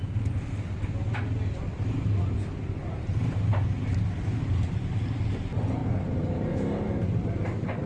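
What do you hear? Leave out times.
Street-side butcher-shop din: a steady low rumble of road traffic with background voices, and a few sharp knocks of knives striking wooden chopping blocks.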